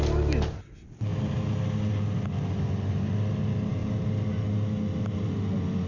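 Tohatsu outboard motors idling with a steady low drone and a constant hum, starting about a second in after a short break. Before it, a separate loud sound cuts off about half a second in.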